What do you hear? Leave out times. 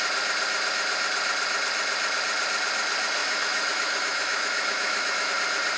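Oil film strength test machine running steadily: its electric motor drives a rotating roller rubbing against a metal test sample in a cup of 5W-30 engine oil heated to about 100 °C, a continuous whine with many fixed tones.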